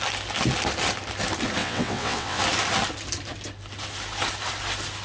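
Bubble wrap and a plastic bag crinkling and rustling as a wrapped package is handled and lifted out of a cardboard box, with scattered sharp crackles.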